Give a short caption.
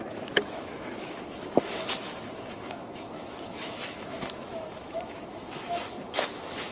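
Rustling and crackling of dry leaves, twigs and brush underfoot and against clothing as a hunter shifts and moves.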